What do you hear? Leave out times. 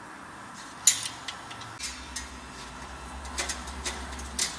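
Compact metal-strip slitting machine running in two short spells with a low hum, while the slit metal strips on the rewind coils are handled: scattered clicks and metallic clinks.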